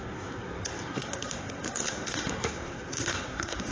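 An irregular run of light, sharp clicks and taps over a faint room hiss, starting about a second in, with the loudest click a little after three seconds.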